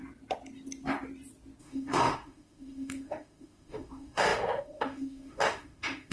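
Sharp clicks and knocks of small objects being handled on a work table, with two louder knocks about one and a half and four seconds in.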